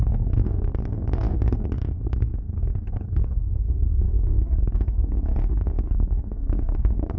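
Falcon 9 rocket engines heard through fog: a steady low rumble with constant crackling.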